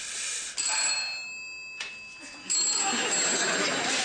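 Desk telephone ringing in repeated bursts, one about a second in and a longer one near the end.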